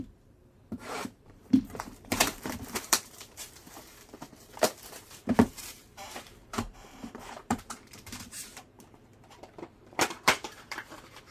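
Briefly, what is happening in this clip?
Hands unsealing and opening a box of trading cards: wrapping and cardboard tearing and crinkling, with scattered clicks and rustles as a foil-wrapped card pack is taken out and handled.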